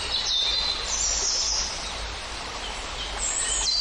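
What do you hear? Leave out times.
Small birds chirping and twittering in many short, high calls, some sliding downward, over a steady faint hiss.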